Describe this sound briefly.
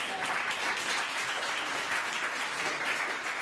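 Audience applauding, many hands clapping densely.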